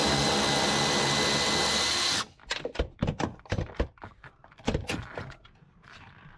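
Cordless electric ratchet spinning a bolt out of the convertible top frame's hockey-stick bracket, a steady motor whine that cuts off about two and a half seconds in. Then a run of irregular clicks and knocks.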